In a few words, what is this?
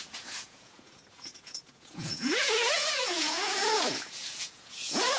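tent rustling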